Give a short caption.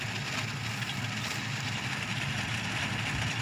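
Diesel tractor engine running steadily under load as its front-mounted reaper cuts standing sorghum stalks.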